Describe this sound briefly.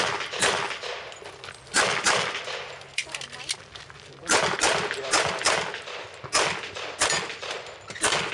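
Semi-automatic pistol fired in quick strings of shots, in several groups separated by short pauses, with steel plate targets clanging when hit.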